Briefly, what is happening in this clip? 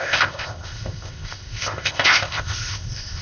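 Paper and card being handled for a junk journal: intermittent rustling, with light taps and clicks scattered throughout, over a steady low hum.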